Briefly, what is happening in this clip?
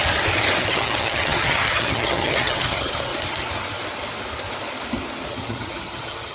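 OO gauge model train running past on the layout track.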